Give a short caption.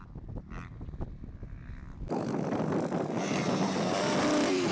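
Dirt bike engines revving up and down, their pitch rising and falling, with wind rumbling on the phone's microphone.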